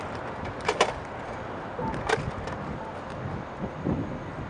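Steady road and traffic noise heard from a moving bicycle, with two sharp clacks, one just over half a second in and another about a second and a half later.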